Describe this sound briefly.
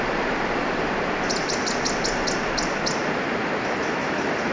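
A small songbird giving three short runs of high, rapid chirps.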